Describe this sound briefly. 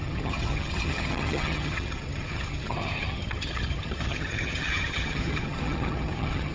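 Water lapping and splashing against a plastic kayak hull on choppy water, with a few sharp clicks and splashes standing out.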